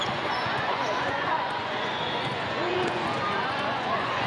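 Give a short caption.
Indoor volleyball in a large, echoing hall: a constant din of many voices from players and spectators, with balls being struck and bouncing on the court floor.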